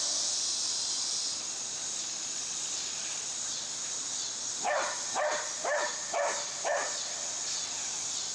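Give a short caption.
Beagle barking in quick runs of three to five sharp barks, with single barks in between, over a steady high chorus of insects.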